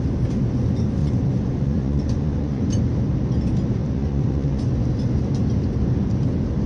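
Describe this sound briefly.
Steady low drone of an Airbus A380's passenger cabin in flight, the airflow and engine noise heard from a seat, with a few faint light clicks now and then.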